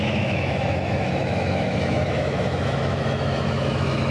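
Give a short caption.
T-72 tank's V12 diesel engine running hard, heard from on the tank, its note wavering up and down.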